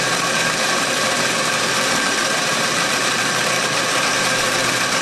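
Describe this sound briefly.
Cordless drill turning a hole saw into the steel tailgate frame.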